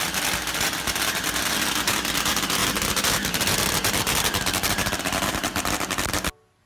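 Drag-racing motorcycle engine running very loud, with a fast crackling beat of firing strokes, for about seven seconds before cutting off suddenly.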